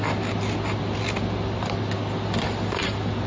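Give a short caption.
Scissors snipping through a paper book page in a series of separate short cuts.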